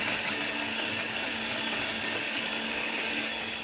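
Countertop electric blender running steadily, its motor humming under the churn of milk, coffee and ice cubes being blended into a frothy cold coffee.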